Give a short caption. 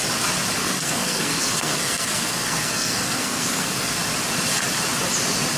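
Forest ambience: a steady hiss with scattered short, high-pitched chirps.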